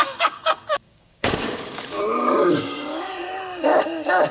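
A man laughing loudly and whooping, his laughter breaking into short rhythmic ha-ha pulses near the end.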